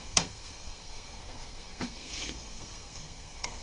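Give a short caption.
Slotted spatula pressing a paratha down in a nonstick frying pan as it roasts, with a few sharp knocks of the spatula on the pan over a faint steady hiss.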